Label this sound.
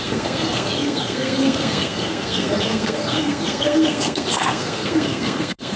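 goat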